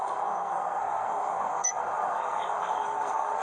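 Steady road and wind noise inside a pickup truck's cab cruising at about 60 mph, with one brief short tick about halfway through.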